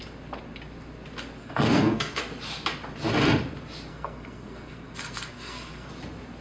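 Wooden chess pieces being set down on the board and the chess clock being pressed during a blitz game: a quick run of clicks and knocks, with two heavier thuds about one and a half and three seconds in.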